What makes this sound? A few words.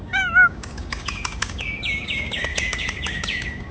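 cat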